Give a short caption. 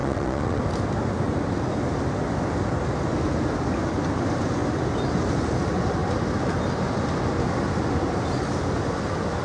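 Offshore supply vessel's diesel engines and propellers running with a steady low rumble as the ship moves slowly astern close by.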